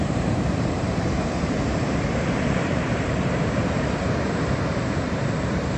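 Steady rushing roar of water pouring from a dam spillway into the gorge, even and unbroken.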